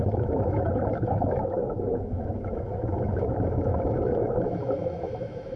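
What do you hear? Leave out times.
Scuba diving regulator breathing underwater: long rumbling bursts of exhaled bubbles alternating with a short hiss on each inhale, in a slow cycle of roughly four or five breaths.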